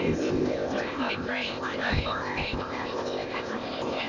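Indistinct chatter of several people's voices in a busy shop, with a low bump about two seconds in.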